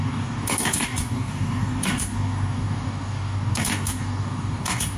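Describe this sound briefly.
Pneumatic upholstery staple gun firing in quick bursts of two to four shots, about six bursts in all, as fabric is stapled along the edge of a seat cushion. A steady low hum runs underneath.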